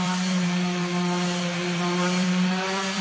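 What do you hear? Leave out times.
Makita random orbital sander running steadily, its disc sanding the factory finish off a veneered wooden table top. A steady motor hum whose pitch wavers slightly.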